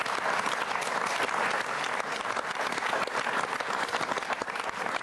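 Sustained applause from a standing studio audience, many hands clapping at once, holding steady and tailing off just at the end.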